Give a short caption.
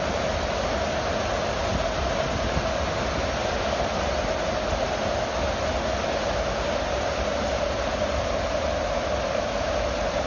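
Steady wind and engine noise in the open cargo hold of a transport aircraft in flight, with a constant drone running under the rush of air.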